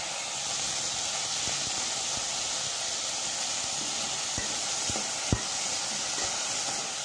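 Tomato, onion, green chilli and curry leaves frying in hot oil in a kadai, a steady sizzle. A metal slotted spatula stirring them knocks lightly against the pan a few times in the second half.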